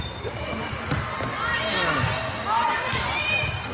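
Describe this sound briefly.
Indoor volleyball play in a large hall.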